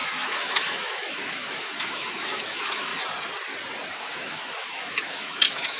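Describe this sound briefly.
Keys jangling and a few small metallic clicks as a rider readies a parked motorcycle, over a steady background hiss.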